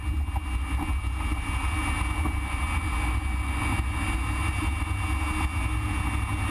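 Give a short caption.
Single Rolls-Royce Viper turbojet of a BAC Strikemaster heard inside the cockpit: a steady, loud deep rumble with a thin high whine held at one pitch.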